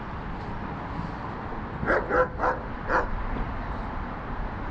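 A dog barking: four short yaps in quick succession about two seconds in, over a steady low background hum.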